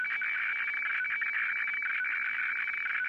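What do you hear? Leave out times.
Shortwave radiofax (WEFAX) transmission from Kyodo News playing through a Sony CRF-V21 world band receiver's speaker as it prints the page.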